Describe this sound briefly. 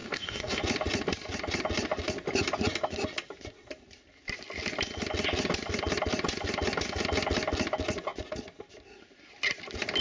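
Lombardini LAP490 engine on a BCS 2000 walking mower running unevenly on a cold start.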